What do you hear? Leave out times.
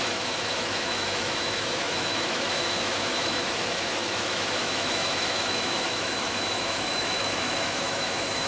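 Coil car mat production line running: a steady, even roar of electric motors and machinery, with a thin constant high whine over it.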